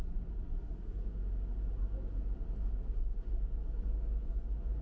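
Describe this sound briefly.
Steady low road rumble of a car being driven, its tyre and engine noise strongest in the deepest bass.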